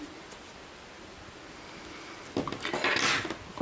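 Small craft scissors handled over foam petals: near silence for the first two and a half seconds, then a few light clicks and one sharp metallic click just after three seconds.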